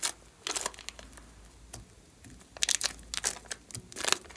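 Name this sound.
plastic bag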